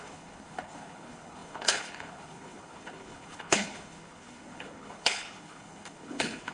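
Power and speed push button on a UKICRA UFR-727 household sewing machine clicking as it is pressed, five sharp clicks one to two seconds apart, the loudest two in the middle.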